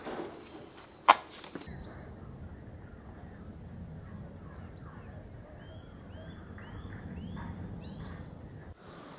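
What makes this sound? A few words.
rooster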